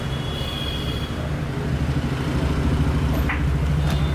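Steady low mechanical rumble, like a running engine, with a fine rapid flutter; it drops off abruptly near the end.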